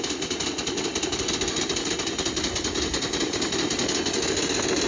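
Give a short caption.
Coal-fired live-steam miniature locomotive running under way: a fast, rattling exhaust beat mixed with the clatter of its wheels on the rails.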